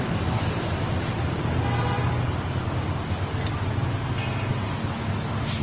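Steady rumble of street traffic, with a faint voice in the background about one and a half seconds in.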